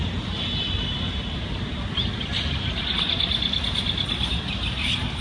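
Open-air ambience: a steady wind rumble on the microphone, with high-pitched bird chirps about half a second in and again from about two to five seconds in.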